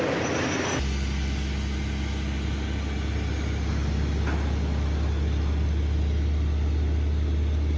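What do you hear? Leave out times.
Borewell drilling rig working with its ELGi PG 1200S-330 diesel air compressor: a loud, dense rush of compressed air blowing rock cuttings out of the bore over the engine rumble.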